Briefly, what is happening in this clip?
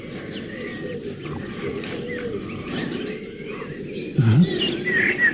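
Birds chirping over a steady low background hum, with many short calls throughout.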